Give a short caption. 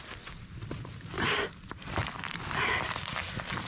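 Hands scraping and rummaging in soil and roots in a dug hole.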